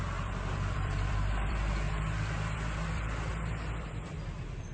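Low rumble of a motor vehicle engine that swells about a second in and fades out after about four seconds.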